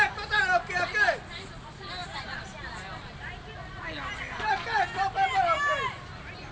Ln., Xizang Rd., Wanhua Dist., Taipei City - The voices of vendors selling
in the traditional market, traffic sound, The voices of vendors selling
28 April 2017, 16:47